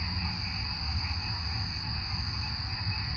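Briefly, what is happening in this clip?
Steady high-pitched chorus of night insects.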